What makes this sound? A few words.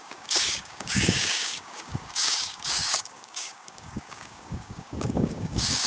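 hissing air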